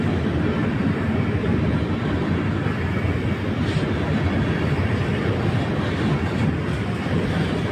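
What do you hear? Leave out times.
Freight train of covered hopper cars rolling past at close range: a loud, steady rumble of steel wheels on rail.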